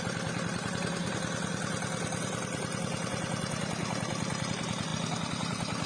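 Two-wheel walking tractor's single-cylinder diesel engine running steadily under load while it drives a rotary tiller through the soil, with a fast, even chugging beat.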